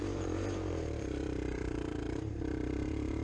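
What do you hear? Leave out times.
Kawasaki Bayou 185 ATV's single-cylinder four-stroke engine running under throttle while riding, steady for most of the time.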